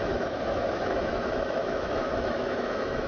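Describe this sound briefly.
Steel ball-bearing wheels of a gravity-racing cart rolling fast on asphalt: a loud, steady rolling noise with a constant hum in it.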